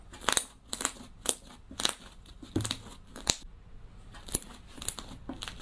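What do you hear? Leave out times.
Thick pink slime being pressed, folded and stretched by hand, crackling and popping.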